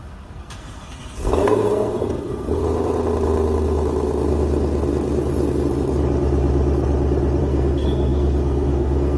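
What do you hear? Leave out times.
2020 Ford Mustang Shelby GT500's supercharged 5.2-litre V8 heard at its quad exhaust tips in Track exhaust mode. It idles steadily and is blipped.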